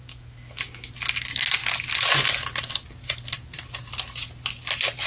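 Foil Pokémon booster pack wrapper crinkling and tearing open in short bursts of rustling, loudest about two seconds in and again near the end.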